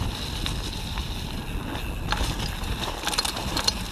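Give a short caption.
Mountain bike ridden over muddy, leaf-covered singletrack: rumbling tyre and wind noise on the camera microphone, with scattered clicks and knocks as the bike rattles over roots and bumps.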